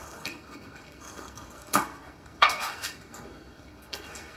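Kitchenware clinking and clattering: a handful of separate sharp knocks, the loudest about two and a half seconds in.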